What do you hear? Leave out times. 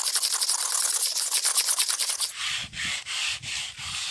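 Sandpaper on a wooden block rubbed in quick back-and-forth strokes along a hardened-steel scale beam, making a rasping hiss.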